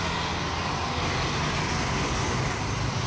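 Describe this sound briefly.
Steady street traffic noise: a continuous rumble and hiss of road vehicles.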